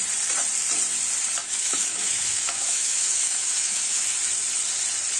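Chopped vegetables sizzling in hot oil in a kadai while a metal spoon stirs them, with a few light scrapes and taps of the spoon against the pan.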